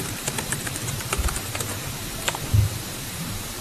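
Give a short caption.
Typing on a computer keyboard: a run of light key clicks at an uneven pace.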